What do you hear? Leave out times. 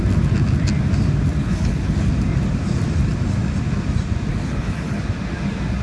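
Cabin noise of a Boeing 737-900ER landing, heard from a window seat: a steady low rumble of engines and airflow.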